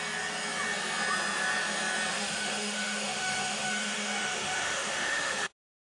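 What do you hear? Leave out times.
CNC router spindle motor running steadily while milling a finishing pass in polystyrene foam: a constant whine over a hiss.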